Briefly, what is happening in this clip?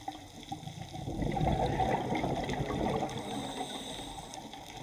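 Scuba regulator exhaust bubbles rushing and bubbling underwater, heard through the camera housing.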